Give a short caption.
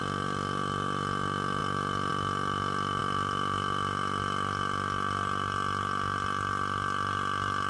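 Vacuum pump running steadily to evacuate a glass bell jar: a constant motor hum with a steady high whine over it.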